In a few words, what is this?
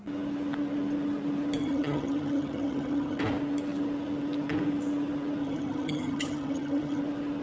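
fork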